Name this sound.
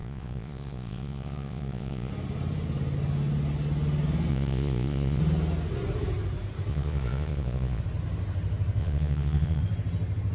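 vehicle engine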